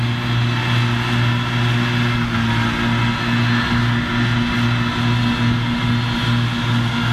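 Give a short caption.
New Holland T7 tractor running under load while mowing grass with a Claas front-and-side triple disc mower combination: a steady, loud engine-and-driveline drone with a low hum that pulses slightly.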